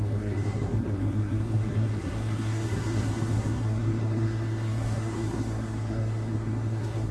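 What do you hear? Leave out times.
A car driving through city traffic, heard from inside the cabin.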